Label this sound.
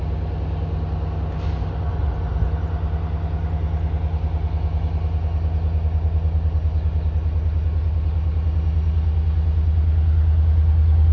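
diesel locomotive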